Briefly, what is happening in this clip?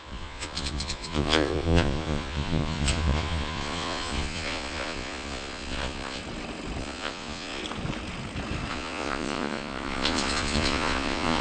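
Wind buffeting the microphone and mountain-bike tyres rolling over a gravel dirt road on a downhill run.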